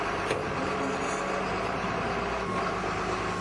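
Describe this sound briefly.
Engine of a heavy earthmoving machine running steadily while its bucket tips sand into wire-mesh baskets.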